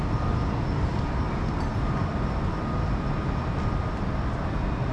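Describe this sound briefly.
Steady low rumble of city background noise.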